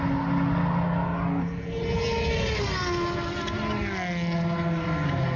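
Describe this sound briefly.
Race car engine running hard as it passes close by.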